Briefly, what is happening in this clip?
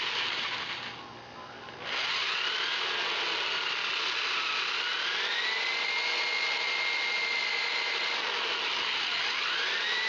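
Electric hand drill boring an inch-deep hole into a wooden crossbow stock. The motor's whine rises and sags as the bit loads up and is eased off.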